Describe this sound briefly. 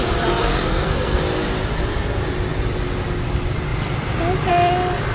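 Street traffic: a steady low rumble.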